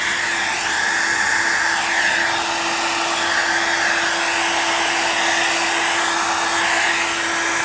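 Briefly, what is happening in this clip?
Handheld electric heat gun blowing steadily, with a constant fan whine, pushing and drying alcohol ink across the painting surface.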